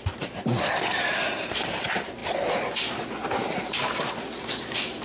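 Cardboard shipping box being opened by hand: the flaps scrape and the plastic-wrapped packing inside rustles, with scattered light knocks and crinkles.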